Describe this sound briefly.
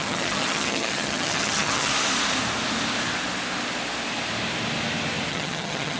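Street and traffic noise with wind rushing on the camcorder microphone.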